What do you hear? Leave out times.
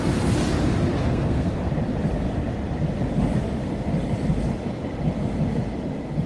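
Freight train passing close by.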